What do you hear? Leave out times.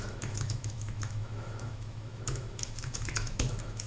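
Computer keyboard typing: an irregular run of key clicks, over a low steady hum.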